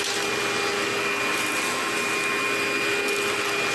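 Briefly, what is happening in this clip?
Upright vacuum cleaner running steadily with a constant motor whine as it is pushed over a carpet doormat, with scattered sharp clicks and crunches of grit being picked up.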